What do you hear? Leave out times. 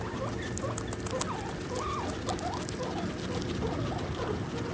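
Guinea pigs chewing hay and kale: faint, rapid crunching and nibbling clicks.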